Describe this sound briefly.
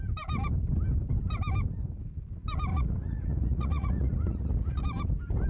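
A large flock of geese calling in flight: many overlapping honks, repeated continuously, over a steady low rumble.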